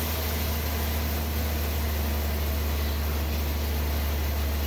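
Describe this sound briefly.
Large vertical log band saw running steadily, with a loud, even low hum from its drive and blade.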